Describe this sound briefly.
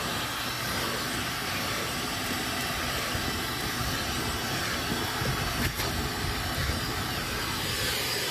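Shop vac running steadily, its hose nozzle drawing air at a car's floor carpet.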